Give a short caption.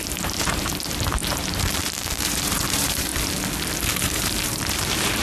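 Melted raclette cheese sizzling and crackling fresh from the grill as it is scraped off the half wheel onto noodles.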